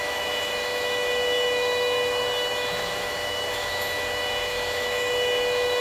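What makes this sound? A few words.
fluorescent lamp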